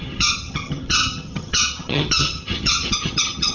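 Rubber squeeze toy squeezed in the hand, giving about six short high-pitched squeaks roughly half a second apart.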